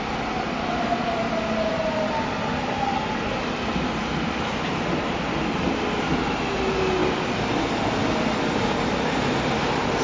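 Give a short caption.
Brasília Metro electric train running on the track.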